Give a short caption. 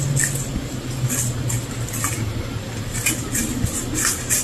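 Scattered light crackles and snaps of dry leaves and twigs.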